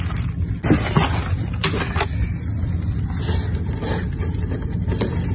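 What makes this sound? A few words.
plastic bag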